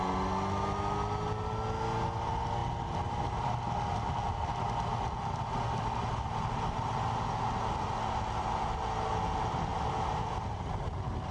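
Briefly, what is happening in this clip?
Motorcycle engine pulling up through the revs as the bike accelerates.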